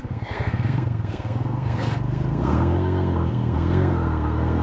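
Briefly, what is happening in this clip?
Motorcycle engine running at low speed through a shallow, rocky stream crossing.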